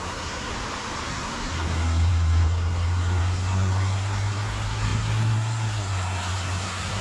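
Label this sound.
car engine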